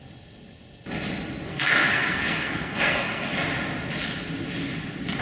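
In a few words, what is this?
footsteps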